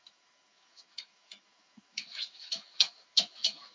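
Computer mouse clicking repeatedly: a few faint clicks, then a quicker run of about eight louder clicks in the second half, as a presentation slide fails to advance.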